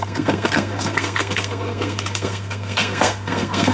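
Cardboard packaging being handled: the flaps of a small white box for a mug rustle, scrape and tap as hands pull it open, with a couple of sharper knocks about three seconds in.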